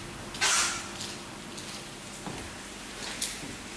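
A short swish of a paint-loaded sponge roller stroked across a canvas, just under a second in, followed by a couple of fainter strokes over a steady low room hum.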